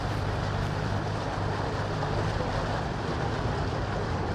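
Floodwater of the swollen Seine rushing hard around a stone bridge pier as a steady, unbroken noise, with a low steady hum beneath it.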